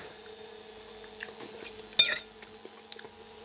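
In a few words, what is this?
fork and bowl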